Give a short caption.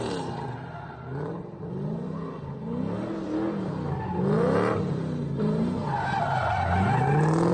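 A drift car spinning donuts on asphalt: its engine revs rise and fall over and over as the throttle is worked, while the rear tyres screech and smoke.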